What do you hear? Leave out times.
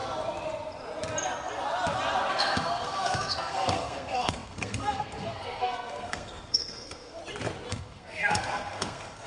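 A basketball bouncing and thudding on a hardwood court during play, with players' voices calling out throughout, all echoing in a large sports hall.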